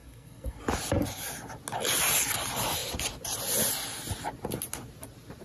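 Paper pages of a book being handled and turned: a light tap about half a second in, then soft rustling and sliding of paper under the hand for a couple of seconds.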